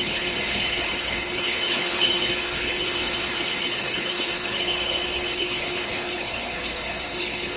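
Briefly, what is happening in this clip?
Table saw running with a steady hum while its blade cuts through a hardwood cutting-board blank.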